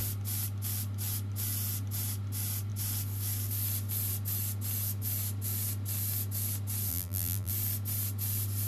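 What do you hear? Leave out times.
Paint spray hissing steadily onto small silver-painted model parts.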